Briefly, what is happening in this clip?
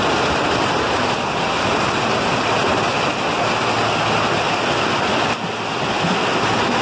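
Muddy flash-flood water rushing down a street: a steady rush of running water.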